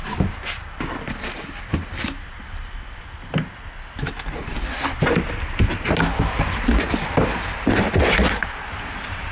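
A cardboard box of brake rotors being opened and handled: an irregular run of knocks, scrapes and thumps, loudest about eight seconds in.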